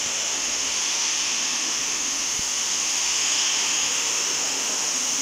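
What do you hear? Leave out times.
Steady hiss of room tone, even and unchanging, with a few faint soft low thumps.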